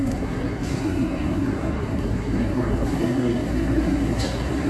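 Steady low rumble with a droning hum, the running noise of a railway station and its trains, with a couple of faint clicks.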